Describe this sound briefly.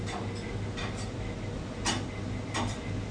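Steady hum of kitchen equipment.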